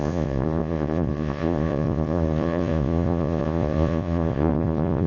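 Mumbai EMU local train running at speed, heard from the side of the moving coach: a steady rumble of wheels on rail with a thin steady whine that fades out about four seconds in, and wind on the microphone.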